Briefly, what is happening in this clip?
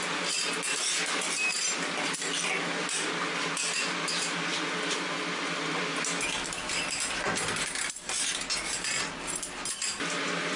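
Metal scrapers clinking, knocking and scraping against a stainless steel worktable as hot candy is spread and folded, in many sharp irregular clicks over a steady hum.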